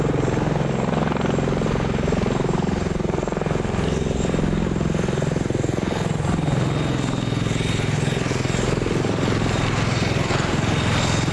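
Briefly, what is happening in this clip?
Two Bell Boeing MV-22B Osprey tiltrotors flying in helicopter mode: the deep, fast beat of their big proprotors over the turboshaft engines' drone, loud and steady, with the tone wavering slightly as they fly.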